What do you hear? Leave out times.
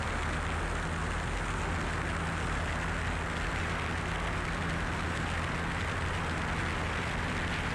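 Single-engine light airplane's piston engine and propeller running steadily at low power as it rolls along the runway, heard from outside on the wing with steady wind noise over the microphone.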